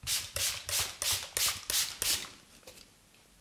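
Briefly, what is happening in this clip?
Hands working over hair and scalp in an Indian head massage, making quiet brushing strokes.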